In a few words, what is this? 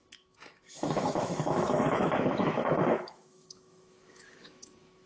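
hookah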